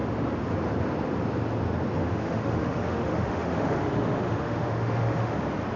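Sea waves washing steadily, with wind on the microphone and a low steady hum underneath; a brief short high sound near the end.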